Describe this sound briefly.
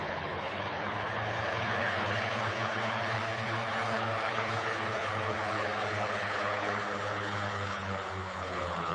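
Twin-engine turboprop plane on its landing, its engines and propellers growing loud.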